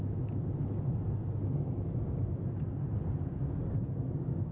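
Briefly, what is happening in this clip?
Car driving on an asphalt road, heard from inside the cabin: steady, low engine and tyre noise.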